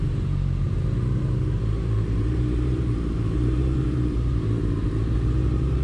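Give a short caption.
Sport bike engine running at low revs while the bike crawls along at walking pace.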